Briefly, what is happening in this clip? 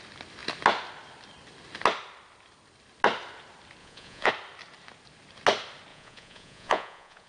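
Machete chopping into a dry, dead log.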